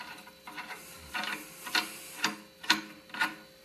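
A steel bolt being spun down by hand through the threaded crossbar of a bearing puller, giving light metallic ticks at an even rhythm of about two a second. The ticks grow clearer after about a second.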